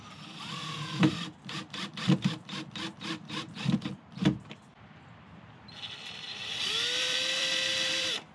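Cordless drill working into the wooden frame of a rabbit hutch. It starts with a rising whine about half a second in, then runs in a string of short stuttering bursts for a few seconds. After a pause it makes one steady run of about two and a half seconds that spins up at the start, and ends with a brief last burst near the end.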